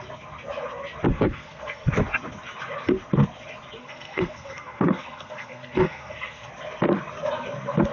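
Kitchen knife paring the thick rind off a santol fruit: a series of sharp cutting clicks about once a second, some in quick pairs.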